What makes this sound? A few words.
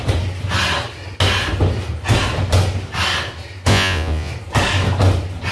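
footsteps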